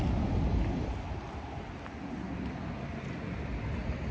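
Low outdoor rumble, loudest at the bottom end, that dips about two seconds in and then builds again.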